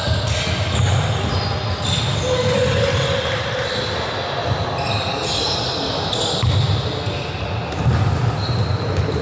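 Basketball bouncing repeatedly on a hardwood gym floor during play, with sneakers squeaking on the court, in a large echoing gym.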